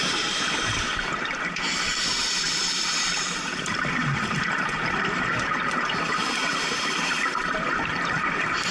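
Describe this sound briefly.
Underwater scuba sound: a diver breathing through a regulator.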